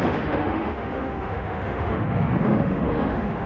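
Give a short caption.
Loud jet noise from an F-35C Lightning II's single F135 turbofan engine during a low flyby. The noise swells and eases without a break and carries a crackling edge.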